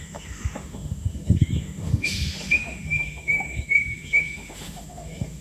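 A bird chirping a quick run of about six short, high notes from about two seconds in. Beneath it are low knocks and rustling from the paper-and-cloth barong mask being handled.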